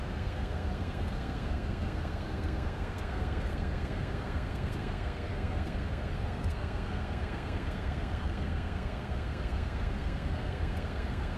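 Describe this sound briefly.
Steady flight-deck noise of a Boeing 747-400 on approach: a constant rush of airflow and engine noise.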